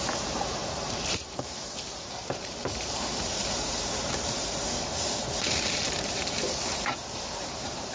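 Steady hissing noise, with a few sharp clicks and knocks at irregular moments.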